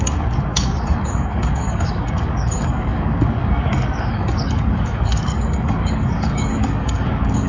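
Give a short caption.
Tree climber's metal hardware and climbing spurs giving irregular sharp clicks and clinks while ascending a palm trunk, over a steady low rumble.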